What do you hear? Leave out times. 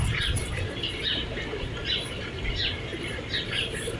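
Small birds chirping in short, high, scattered notes.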